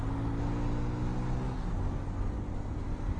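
Hero Honda Super Splendor's 125 cc single-cylinder four-stroke engine pulling hard at full throttle on a top-speed run, its note climbing slowly, with heavy wind rushing over the microphone. About two seconds in the engine tone fades and the wind takes over.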